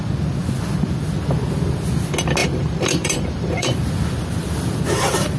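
A cast-iron Jolly mechanical bank being handled: a quick run of sharp clicks and taps, two pairs and then a single, followed about a second later by a short, soft rubbing scrape.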